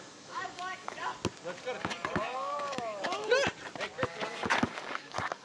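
A basketball being kicked and bounced off feet and asphalt, an irregular string of sharp thuds, with voices calling out over it.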